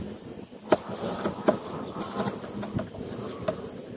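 Chisel paring a wooden joint: a few light clicks and scrapes of the steel edge in the wood, the sharpest tick about a second in.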